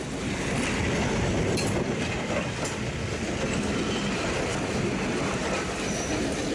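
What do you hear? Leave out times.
Steam train's passenger carriages rolling past close by, wheels clattering loudly on the rails.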